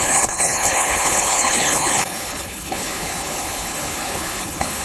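A loud, even hiss of compressed air from an industrial overlock sewing machine runs for about two seconds, then cuts off suddenly. A quieter steady hiss of factory machinery continues after it.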